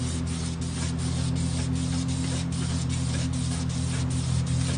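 A strip of 1000-grit abrasive cloth is pulled back and forth around a Ford 460 crankshaft journal. It makes a rhythmic rasping hiss of about three strokes a second. The grit is fine enough that it is polishing the journal, not cutting it. A steady low hum runs underneath.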